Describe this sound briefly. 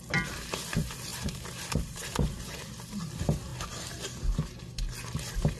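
A wooden spoon stirring and scraping thick Alfredo sauce around a metal skillet.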